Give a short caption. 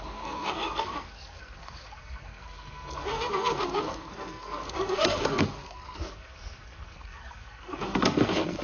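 Electric motor and drivetrain of a 6x6 RC scale truck whining in repeated short bursts of throttle as it crawls over creek-side rocks, with a faint steady whine between bursts. A creek trickles underneath.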